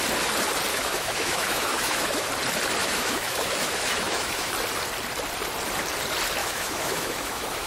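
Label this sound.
water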